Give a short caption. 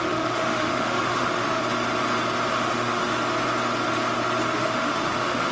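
Phase-O-Matic CNC phase converter running with a loud, unchanging electrical hum made of several steady tones, powering the three-phase mill.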